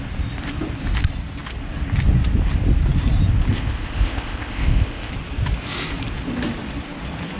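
Wind buffeting the camera microphone: an uneven low rumble that swells and fades, with one sharp click a little under one and a half seconds in.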